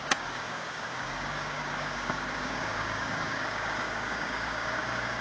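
2020 Chrysler Pacifica AWD minivan's 3.6-litre V6 running at low speed as the van pulls slowly across packed snow, its note lifting a little about half a second in. Two short clicks, one near the start and one about two seconds in.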